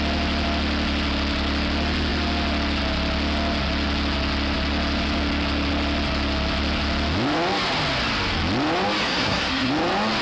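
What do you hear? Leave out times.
Freshly rebuilt Porsche 911SC 3.0-litre air-cooled flat-six running on an engine test stand through a stainless muffler. It idles steadily.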